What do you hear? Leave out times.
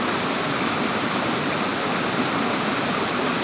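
Steady rushing of running water, an even, unbroken hiss without any rhythm.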